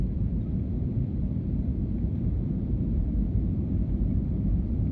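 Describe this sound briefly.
Cabin noise of an Airbus A320neo with CFM LEAP-1A engines landing and rolling out on the runway, heard from a window seat: a steady low rumble of engines, airflow and wheels.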